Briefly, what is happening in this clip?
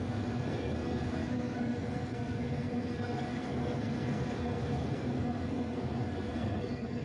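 Enclosed autorack cars of a CN freight train rolling past at close range: a loud, steady rumble of wheels on rail, with a steady low hum running through it.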